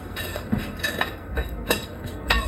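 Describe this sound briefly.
Scissors snipping the excess glued fabric from around the edge of a plate.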